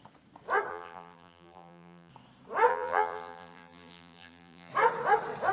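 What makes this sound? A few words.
dog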